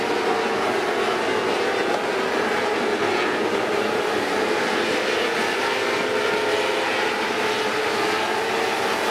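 A pack of winged sprint cars racing, their engines running together in a loud, steady drone at racing speed.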